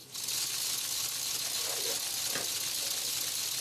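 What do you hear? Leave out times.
Lego pneumatic inline-12 engine running on compressed air.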